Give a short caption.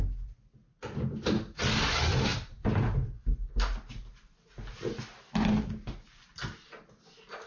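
Irregular knocks and thuds of a hinged interior door and its hardware being worked on as the door is taken down from its frame.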